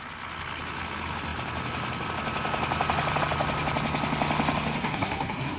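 Helicopter rotor chopping in quick, even beats over a steady engine whine, growing louder towards the middle and easing off near the end.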